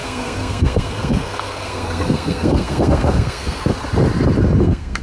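Jeep crawling slowly over sandstone slickrock: a low engine and drivetrain rumble with irregular thumps and jolts as the tyres climb the rock, and wind buffeting the microphone. The wind hiss drops away abruptly near the end.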